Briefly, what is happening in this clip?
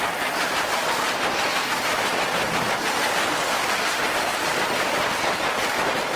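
Intermodal freight train cars rolling past, sped up several times: a steady, dense rush of fast wheel clatter that sounds almost like rain.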